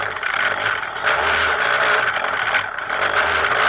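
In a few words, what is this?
dirt bike engine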